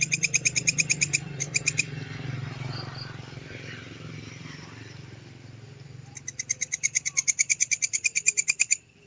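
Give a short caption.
Walang kecek katydid stridulating: a loud, fast run of sharp high-pitched ticks in long trains, breaking off briefly a few times.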